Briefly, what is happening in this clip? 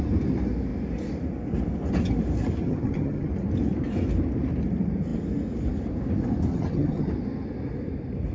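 Articulated electric tram moving off and running past.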